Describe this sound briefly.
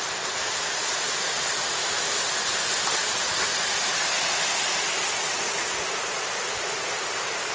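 Mountain river rushing over rocks.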